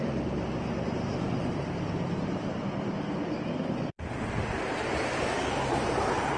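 Outdoor street ambience: a steady wash of wind on the microphone with a low hum of passing traffic, broken by a brief drop-out a little over three and a half seconds in.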